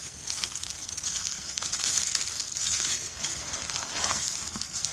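Dry leaf litter crackling and rustling under a macaque's hands and feet as it walks and forages, a continuous run of small crackles.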